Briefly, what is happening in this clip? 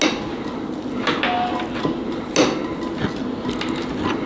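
Metal spoon pounding and mashing dried chili flakes and spices in a glass bowl to make chẩm chéo dipping sauce.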